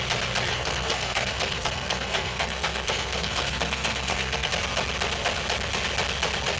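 Huber steam traction engine running under belt load, powering a threshing machine, its exhaust beating in a rapid, even rhythm.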